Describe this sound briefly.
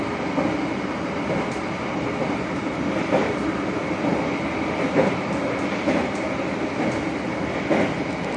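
Argo Parahyangan passenger train running at speed, heard from inside the coach: a steady rumble of wheels on rails with occasional clicks.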